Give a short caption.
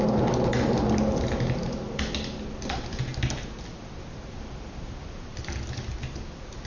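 Typing on a computer keyboard: irregular bursts of key clicks.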